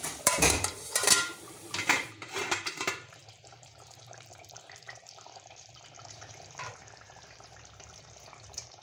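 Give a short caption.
A pot of curry bubbling at a simmer, a faint steady hiss.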